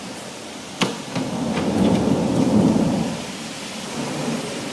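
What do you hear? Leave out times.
Thunderstorm with wind and heavy rain.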